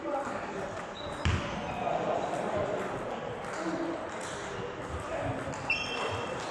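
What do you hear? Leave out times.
Table tennis play in a large hall: a plastic ball clicking off bats and the table in short rallies, with occasional heavier thuds and brief shoe squeaks on the wooden sports floor. The hall's echo carries indistinct chatter from other players and spectators underneath.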